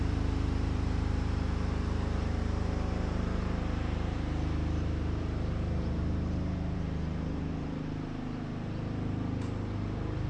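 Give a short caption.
Steady low rumble of motor-vehicle engine and traffic noise.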